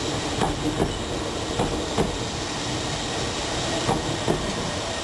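Meitetsu 7000 series Panorama Car electric train running past along the platform: a steady rumble, with wheels clacking over the rail joints in pairs about half a second apart.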